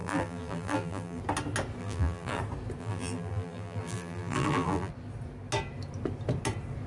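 Silicone spatula tapping and scraping against a stone mortar and the rim of a small steel saucepan, a string of separate clicks and knocks. About four and a half seconds in comes the loudest knock, the saucepan set down on the gas stove's grate, followed by a few lighter taps as the pan is stirred.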